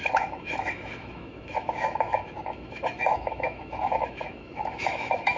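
Light bulb and fingers clinking and scraping inside a ceramic wax warmer in irregular clusters of small taps, as a bulb that won't go in is worked at, trying to seat it in its socket.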